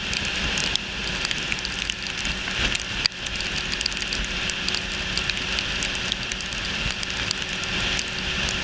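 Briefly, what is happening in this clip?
Sport motorcycle cruising at road speed on a wet road: a steady rush of wind and road noise over a steady engine drone.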